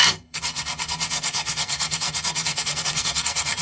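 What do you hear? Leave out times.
Wet scrubbing of a steel scissor blade with a scouring pad in a glass dish of soapy liquid: a fast, steady scratching rub.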